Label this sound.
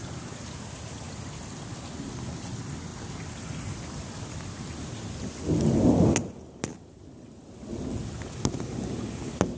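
thunderstorm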